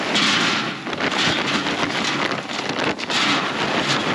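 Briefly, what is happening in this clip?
Loud, gusting wind noise on the microphone.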